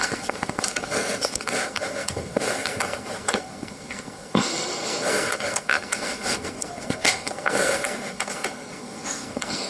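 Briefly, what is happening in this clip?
Scattered light clicks, scuffles and rustling as two kittens scamper and play on a shaggy rug and hard floor.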